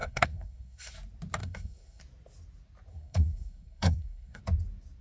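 Irregular plastic clicks and taps of fingers pressing the multifunction buttons and thumb scroll wheels on a 2019 Skoda Superb steering wheel. Several louder, duller taps come in the second half.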